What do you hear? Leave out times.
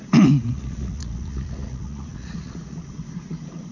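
Steady low rumble of a kayak moving across calm water, with wind on the microphone.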